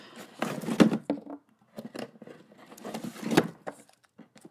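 Rolls of duct tape being pulled out of a display case and handled: irregular rustling and scraping with knocks, the loudest about a second in and again around three and a half seconds in.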